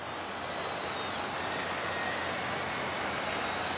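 Football stadium crowd noise: a steady din from the stands, swelling slightly over the few seconds.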